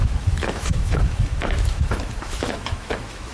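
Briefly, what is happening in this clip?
Boots of a squad of uniformed honour guards marching in step on paving stones.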